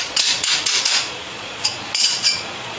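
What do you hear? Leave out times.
Channel-lock pliers clicking and scraping on a stubborn lifter as it is worked and twisted in its bore in a Buick 455 V8 block.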